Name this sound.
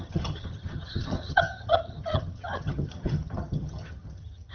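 barking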